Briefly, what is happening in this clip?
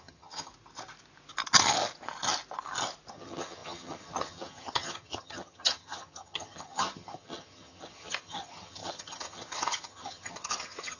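Close-miked eating of glazed braised pork large intestine: bites and steady chewing.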